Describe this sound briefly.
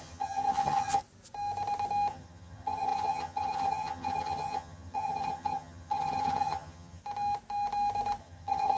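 Morse code from the 4XZ Israeli military number station received on shortwave: a single steady beep tone keyed on and off in dots and dashes at about 22 words per minute. The station is in its idling mode, repeating "VVV DE 4XZ" over and over.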